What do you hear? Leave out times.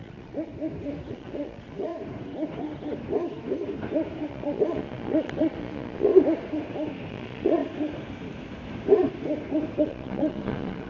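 Feral pigeons cooing: many short, low coos, several birds overlapping, over a faint steady hiss.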